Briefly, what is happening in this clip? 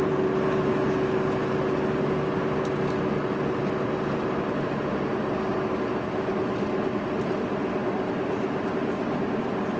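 Cummins ISM inline-six diesel of an MCI D4500CL coach running at highway speed, heard from inside the cabin over steady tyre and road noise.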